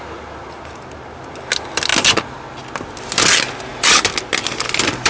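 Clear plastic protective film being pulled off a car's alloy wheel, crinkling and crackling in sharp bursts, loudest a little after the middle, then a run of short crackles, over a steady background noise.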